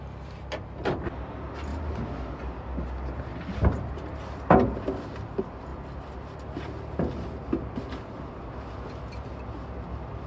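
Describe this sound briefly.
Scattered knocks, clunks and clicks inside a car cab as someone rummages down under the dashboard, over a low steady hum.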